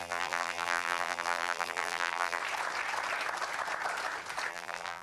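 Studio audience applauding steadily, the clapping thinning out and stopping about five seconds in.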